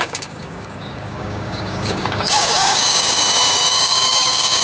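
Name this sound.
cordless drill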